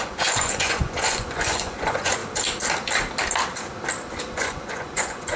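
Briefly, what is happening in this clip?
Small metal parts and screws clicking and rattling as a hand rummages through a plastic parts tray, in a dense, irregular run of clicks.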